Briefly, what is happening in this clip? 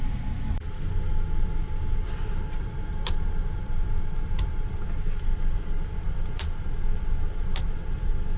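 Steady low rumble and hum of the Sunrise Express sleeper car (285 series) heard inside a small compartment.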